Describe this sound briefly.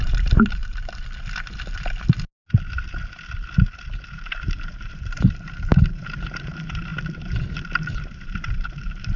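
Underwater sound through a diver's camera: water gurgling and sloshing.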